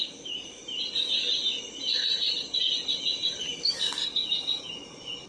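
Crickets and other night insects chirping in rapid pulsed trills that come and go, over a steady high insect drone.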